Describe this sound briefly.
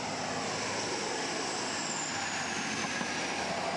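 AKN diesel railcar approaching and passing close by: its engine and wheels on the rails grow steadily louder to a peak, with a falling pitch and a few sharp knocks as it goes past.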